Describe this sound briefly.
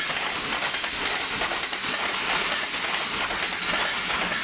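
Express passenger train coaches passing close by at speed: a loud, steady rush of wheel and rail noise with a dense clickety-clack of wheels over the rail joints.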